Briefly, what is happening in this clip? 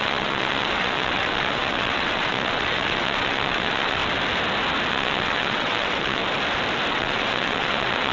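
Loud, steady rushing noise of airflow over the onboard camera microphone of a small RC plane in flight, with no clear motor whine.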